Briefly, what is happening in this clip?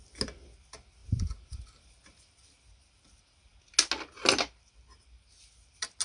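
Scattered metallic clinks and clanks of a wrench and loose steel parts of a clay-pigeon trap's throwing arm being unbolted and handled, with a few longer scraping rattles.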